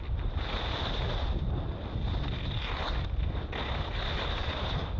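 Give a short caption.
Wind buffeting an action camera's microphone during a fast ski descent.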